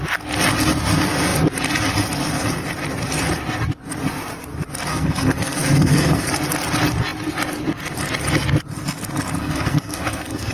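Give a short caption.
Cardboard jigsaw puzzle pieces rattling and clicking as hands shuffle, sort and slide them across a wooden surface, a dense continuous clatter broken by several brief dropouts.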